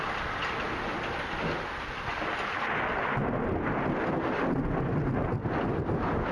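Thunderstorm: a steady rush of wind noise under a deep rumble of thunder that swells about two and a half seconds in, with rough crackling on top.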